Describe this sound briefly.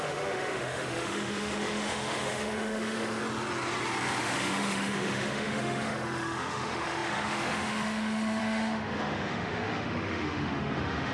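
Dirt-track Midwest Modified race cars running on the track, their V8 engines rising and falling in pitch over and over as they accelerate and lift, with more than one car heard at once.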